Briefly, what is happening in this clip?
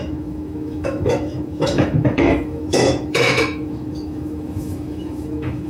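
Kitchen pots and dishes being handled.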